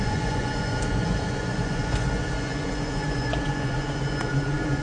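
Electric slide-out motor of a travel trailer running steadily as it draws the slide room in. Near the end the first clicks of the motor's clutch come in, the sign that the room has reached all the way in.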